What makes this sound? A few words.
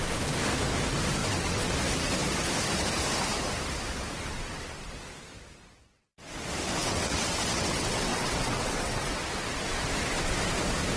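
ocean waves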